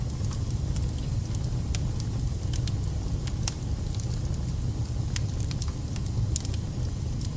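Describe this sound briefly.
Log fire burning in a fireplace: a steady low rumble with frequent sharp crackles and spits scattered throughout.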